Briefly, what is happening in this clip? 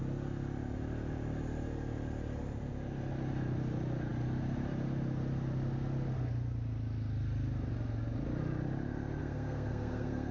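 ATV engine running steadily while riding, close up. Its pitch falls and climbs again a few times as the throttle is eased off and reapplied.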